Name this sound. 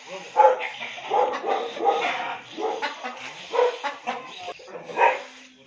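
animal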